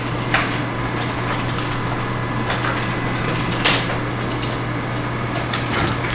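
A steady low hum, with a few short sharp clicks over it; the loudest click comes about three and a half seconds in.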